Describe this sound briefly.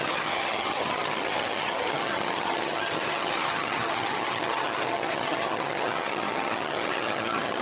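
A field of Thunder Stock dirt-track race cars running hard around the oval, many engines blending into one loud, steady sound.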